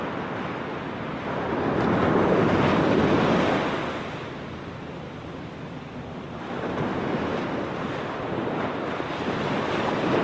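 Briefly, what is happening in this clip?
Small waves breaking and washing up a sand beach.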